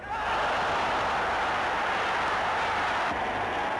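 Large stadium crowd cheering, a steady dense wall of noise that comes up about half a second in and thins slightly near the end.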